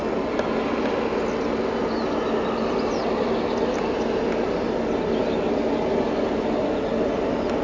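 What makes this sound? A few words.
diesel locomotive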